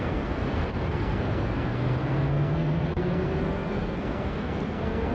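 Steady roar of the rushing Niagara River rapids, with a low engine hum that rises in pitch through the middle.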